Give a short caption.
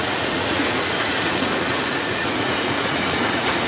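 Double-stack intermodal freight train's well cars rolling past: a steady rumble and clatter of steel wheels on rail, with a faint high wheel squeal now and then.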